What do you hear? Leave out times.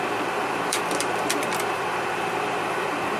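Steady background room hum with a few sharp, light clicks.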